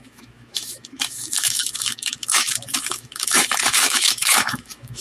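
Trading card pack wrappers being torn open and crinkled, in short, irregular rips and crackles that start about half a second in.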